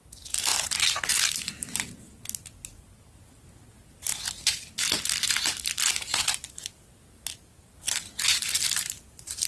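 Thin clear plastic sachets of round diamond painting drills crinkling as they are handled and turned over, in three bursts with short quiet gaps between.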